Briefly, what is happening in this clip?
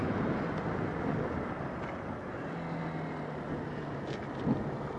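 Kawasaki KLX125's single-cylinder engine running on the move, its note stepping up and down in pitch, under a steady rush of wind on the helmet-mounted microphone.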